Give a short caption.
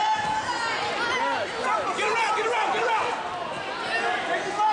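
Many voices shouting and yelling from a gym crowd and coaches during a wrestling match, echoing in a large hall, with occasional thuds of the wrestlers on the mat.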